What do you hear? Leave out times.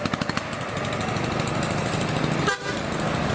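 Street traffic of motorbikes and small trucks running past.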